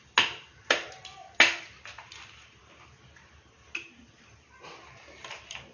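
A plastic ice cube tray cracking three times as the cubes are popped loose, then a few lighter knocks as ice cubes drop into a glass.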